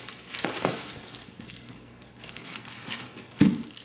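Plastic bag crinkling as a bagged subwoofer is handled over its speaker enclosure, with two sharp knocks near the end, the first the louder.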